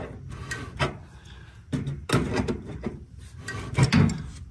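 Wrenches on the brass quick-connect line set fitting of a MrCool heat pump's outdoor unit: irregular metal clicks and scrapes as the nut is tightened, with one louder clack near the end. Tightening this fitting down is what opens the pre-charged line set's internal valve.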